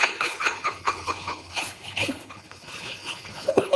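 Two men laughing in quick repeated bursts, fading down about halfway through, with a little more laughter near the end.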